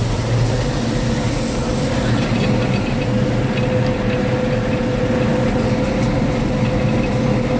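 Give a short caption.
Gleaner M2 combine running under load while cutting soybeans, heard from inside the cab.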